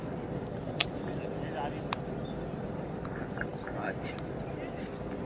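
Steady murmur of spectators and distant voices around a cricket ground, with a few sharp clicks about half a second in, one and a half seconds in and near the end.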